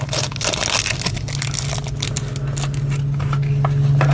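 Small clear plastic bag crinkling as it is handled and pulled open to take out Allen keys, thick with crackles in the first two seconds, then thinning to a few light clicks and rustles.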